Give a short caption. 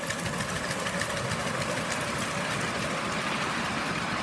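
Miniature live-steam locomotive pulling a loaded passenger train on a small-gauge track.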